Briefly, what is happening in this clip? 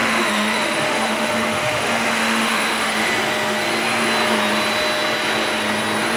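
Shark Navigator upright vacuum cleaner running steadily on carpet.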